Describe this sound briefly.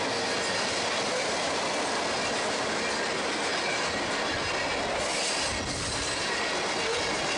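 Freight locomotive air horn sounding four blasts, long, long, short, long: the grade-crossing warning.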